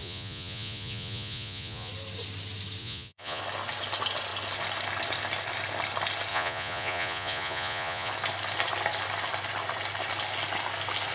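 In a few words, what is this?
simmering curry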